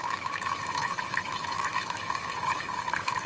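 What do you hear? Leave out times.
Thin stream of water running steadily from a black plastic pipe spout and splashing below, a continuous trickling, filling sound.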